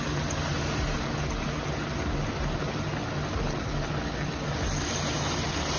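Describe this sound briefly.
Battered fish pieces frying in a pan of hot oil.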